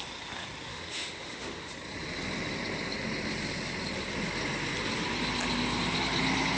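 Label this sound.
bus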